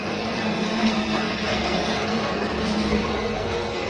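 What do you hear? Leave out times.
A busy shop room full of overlapping, indistinct voices, with scattered knocks and clatter from work at the benches over a steady low hum.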